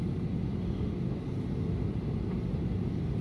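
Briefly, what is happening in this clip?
Steady low rumble of jet airliner cabin noise during the approach, engines and airflow heard from a passenger's seat.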